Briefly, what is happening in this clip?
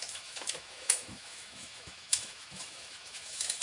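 Paper and small craft tools being handled on a cutting mat.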